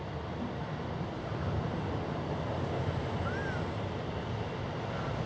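A kitten's faint, thin, high mews, calling for its mother, one right at the start and another about three and a half seconds in, over a steady low background rumble.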